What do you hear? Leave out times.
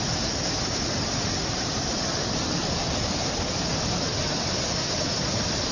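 Muddy floodwater of a swollen mountain river rushing past in a steady, unbroken torrent.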